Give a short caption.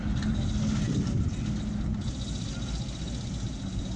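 British Rail Class 08 diesel shunter D3937, its English Electric six-cylinder diesel engine running as the locomotive moves away along the track, fading steadily.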